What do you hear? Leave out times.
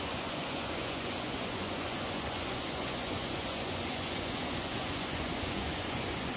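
Mountain stream tumbling in small cascades over mossy boulders: a steady rush of falling water.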